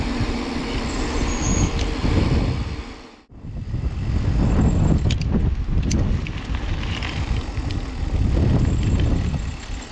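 Wind buffeting the microphone of a mountain bike rider going fast downhill, a loud rushing rumble mixed with tyre noise. It cuts out abruptly about three and a half seconds in, comes straight back, and a few sharp clicks follow a couple of seconds later.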